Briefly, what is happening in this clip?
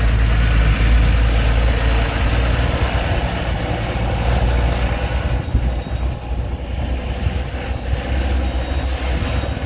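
Diesel engine of a 1999 Sterling LT8511 tandem-axle dump truck driving, its note rising and falling as it moves off and turns.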